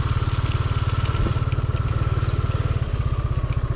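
Motor scooter engine running steadily, with an even low pulsing, heard from the rider's seat on a rough dirt track. A faint steady high tone fades out about three seconds in, and a single light knock comes about one and a half seconds in.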